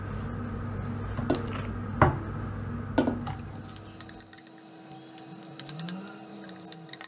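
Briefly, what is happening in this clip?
A metal spoon scraping and clinking against a glass mixing bowl and a metal tart tin while thick chocolate cake batter is scraped out.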